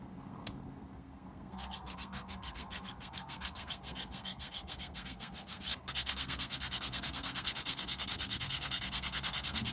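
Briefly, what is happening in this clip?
Small plastic model-kit part being sanded by hand. Quick short strokes give way to two longer spells of steady rubbing.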